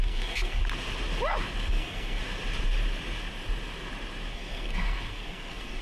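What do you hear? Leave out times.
Rushing whitewater of a Class IV rapid all around a kayak, with water splashing onto the camera housing.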